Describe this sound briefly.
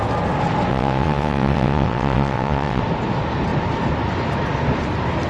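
Steady outdoor rumble of motor vehicles.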